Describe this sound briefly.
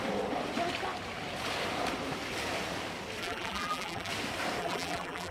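Water sloshing and splashing as a polar bear moves through its pool and climbs out, dripping, with people talking in the background.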